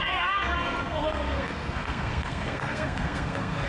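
A short, loud shout with a wavering pitch, followed by fainter voices of players calling across an open cricket ground.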